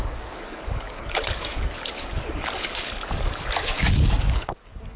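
Hooked fish thrashing at the surface of a shallow river beside the landing net, a series of splashes in quick succession, with wind buffeting the microphone. The sound cuts off suddenly about four and a half seconds in.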